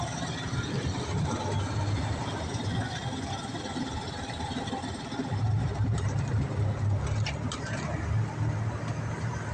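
Vehicle engine running, heard from inside the cabin, a steady low rumble that grows louder a little past halfway as the vehicle moves off. A few light clicks come near the end.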